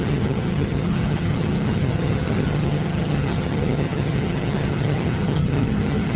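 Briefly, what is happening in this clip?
Steady engine and road noise inside a 2007 New Flyer D40LFR diesel city bus under way.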